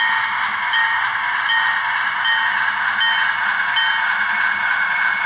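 Model Alco diesel switcher approaching with its locomotive bell sound ringing about once every three-quarters of a second, over a steady hissing engine-and-motor sound. The bell stops about four seconds in while the running sound goes on.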